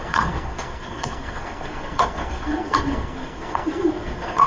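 Fingers pressing and pulling at wet, sticky clear slime in a bowl while it is being mixed with activator, giving about six sharp clicks and pops at irregular intervals, the loudest near the end.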